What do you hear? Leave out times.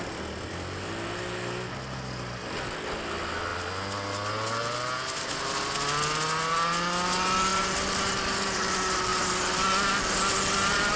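Dirt kart engine heard from onboard at racing speed, rising in pitch again and again as it accelerates out of the corners.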